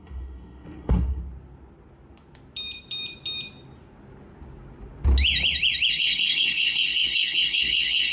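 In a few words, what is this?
security alarm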